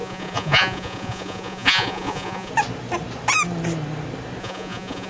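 English bulldog puppies, five weeks old, playing: several short yips and barks about a second apart, a high wavering squeal a little before the middle, and low growling near the start and again around the middle.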